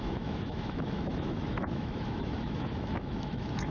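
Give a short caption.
Wind rushing steadily over the microphone of a bicycle-mounted camera while riding, with road and vehicle noise underneath and a faint steady hum.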